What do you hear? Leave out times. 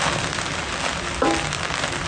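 Fried rice sizzling in a wide pan as it is tossed with a wooden spatula, with scattered scrapes and taps of the spatula on the pan. The rice is frying just after fish sauce has been poured over it.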